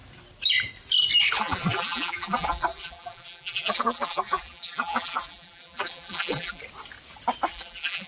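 Ducks dabbling with their bills in a shallow muddy puddle: bursts of quick wet clicking and splashing, with a short bird call about half a second in.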